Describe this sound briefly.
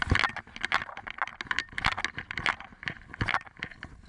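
Close crackling and scraping in bursts, with a few short pauses: tall grass stalks and fishing gear rubbing against the microphone.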